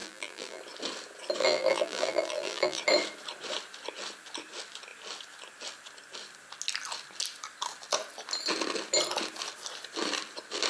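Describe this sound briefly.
A person chewing and crunching multigrain cereal candy bars.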